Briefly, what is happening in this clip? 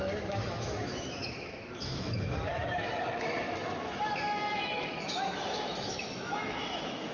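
Badminton rally in an indoor hall: sharp cracks of rackets hitting the shuttlecock and the players' shoes on the court floor.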